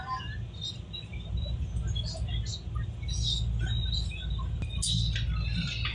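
Inside a light-rail train car moving slowly through a station: a steady low rumble, with scattered faint high chirps and squeaks and a sharp click about four and a half seconds in.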